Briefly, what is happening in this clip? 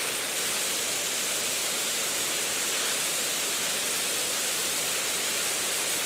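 Steady rushing wind noise from air streaming past a camera mounted on a DG-100 sailplane in gliding flight, with no engine.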